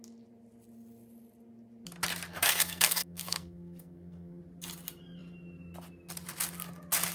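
Paper rustling and crinkling in bursts as cookies are set into a paper-lined cardboard box and a sheet of baking paper is pressed down over them, loudest about two to three and a half seconds in and again near the end; before that, about two seconds of faint steady hum.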